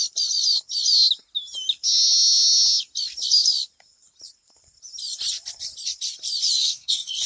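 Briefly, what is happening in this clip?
A colony of baya weavers chirping and chattering continuously, many birds at once, in high, rapid, overlapping calls.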